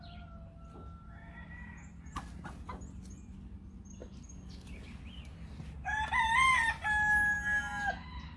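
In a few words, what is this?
rooster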